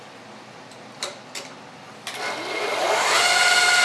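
Vertical milling machine's spindle motor starting up, with a couple of clicks at first, then a whine that rises in pitch for about a second and settles into a loud steady whine at running speed.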